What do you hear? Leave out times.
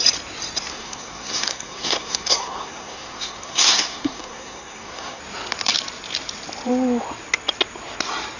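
Hands scraping and scratching in dry, crumbly soil and dry twigs, digging out a root tuber. The scratching and rustling come in irregular bursts, with sharp clicks of dirt and sticks.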